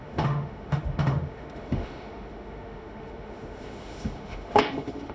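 Tarot cards handled on a surface: a few soft knocks and rustles in the first second or so, then several sharp taps of cards near the end.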